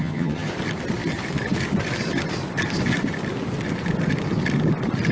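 Irregular low thumps and light rattling from travel along a wooden boardwalk, with rustling noise on the microphone.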